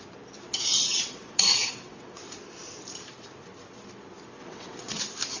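Kharkol leaves rustling as they are gathered, and a sharp clack on the stone counter about one and a half seconds in. Near the end comes a quick run of knife strokes slicing the leaves against the granite.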